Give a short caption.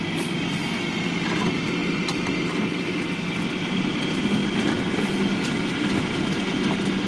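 Rear-loader garbage truck running with a steady engine drone and a high hydraulic whine while the packer works.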